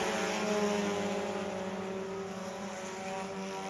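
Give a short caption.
A pack of four-cylinder mini stock race cars racing around a dirt oval.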